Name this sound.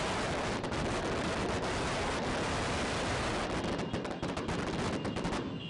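firecrackers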